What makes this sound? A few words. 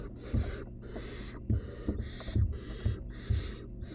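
barn owl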